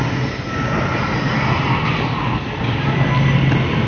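Background noise of a busy warehouse store: a steady low hum under a faint, even bustle of distant activity.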